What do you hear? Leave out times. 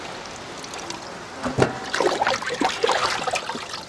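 Water splashing and trickling as raw mutton legs are washed in a large metal pot of water and lifted out dripping.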